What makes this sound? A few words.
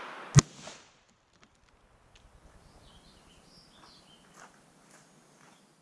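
gunshot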